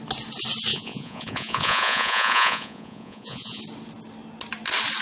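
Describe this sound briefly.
Coarse rock salt scattered by hand into a clear plastic tub to lay a salt bed, the grains hitting and rattling on the plastic in several short bursts.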